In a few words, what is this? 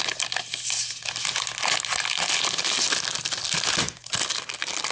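plastic wrap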